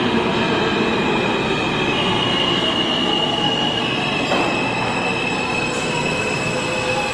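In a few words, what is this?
subway train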